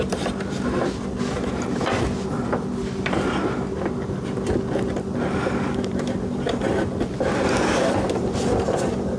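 Small clicks and rustles of welding wire and the MIG welder's wire-feed drive roll and tension arm being handled as the wire is threaded into the guide, with a sharper click about one and a half seconds in. A steady low hum runs underneath.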